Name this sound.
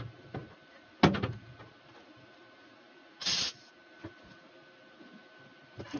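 MIG welder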